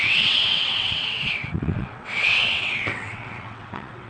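Two long, breathy whistling sounds, each rising then falling in pitch; the first lasts about a second and a half, and the second comes after a short gap. A few soft handling thumps fall between them.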